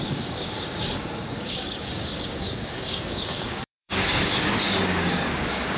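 Small birds chirping over steady outdoor background noise. The sound drops out for a moment about three and a half seconds in, then comes back louder.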